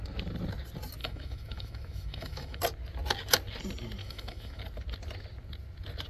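Light plastic clicks and taps of hands working behind a 1984 Jeep Grand Wagoneer's instrument cluster, pulling bulb sockets and connectors, over a steady low hum. A couple of sharper clicks come about halfway through.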